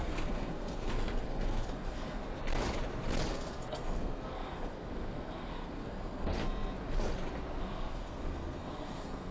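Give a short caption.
Solaris city bus driving, heard from the driver's cab: steady engine and road noise with frequent knocks and rattles from the body.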